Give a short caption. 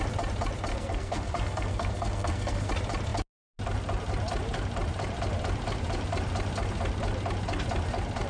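Single-cylinder diesel engine of a 1938 Kramer K18 tractor running steadily with a fast, even knocking beat.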